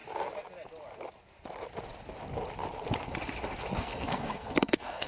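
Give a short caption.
Footsteps and gear rattle as a paintball player moves across the field, with faint voices.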